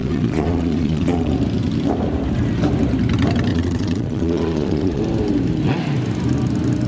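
Several motorcycles, cruisers and sport bikes, rolling slowly past in a line with their engines running and occasionally revving.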